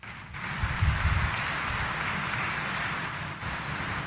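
Steady hiss-like room ambience with a low rumble, fading in just after a moment of complete silence, with a few low thumps about a second in.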